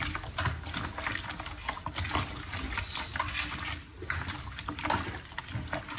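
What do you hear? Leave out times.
Hands sloshing and rubbing raw frog pieces in water in a plastic basin.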